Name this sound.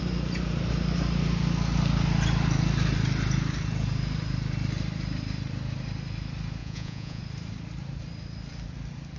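leaf rustling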